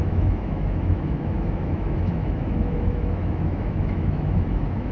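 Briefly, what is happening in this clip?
Cabin sound of an Airbus A320-214 with CFM56 engines landing: a steady rumble of engines and airflow.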